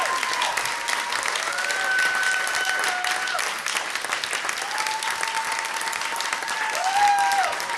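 Audience applauding steadily, with several long held calls from the crowd over the clapping.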